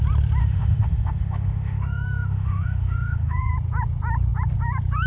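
A puppy crying for help: a run of high, arched whimpers and yelps, a few a second, growing longer and louder toward the end, over a steady low rumble.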